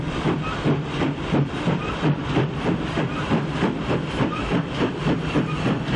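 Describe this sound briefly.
Small steam tank engine working hard.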